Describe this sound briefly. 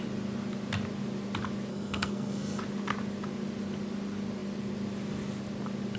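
Computer keyboard keystrokes: about a dozen single taps at irregular intervals, typing in a number, over a steady low hum.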